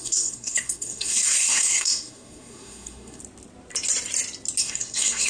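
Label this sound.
pouring milk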